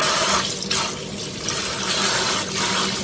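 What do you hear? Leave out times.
Kitchen tap spraying cold water onto blanched spinach in a stainless steel pot, a steady rush of running water.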